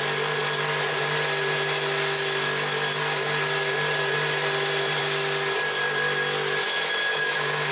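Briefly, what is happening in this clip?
Belt grinder running with a steady motor hum while a steel longsword blade is ground against the belt, the grinding hiss rising and falling as the blade is worked.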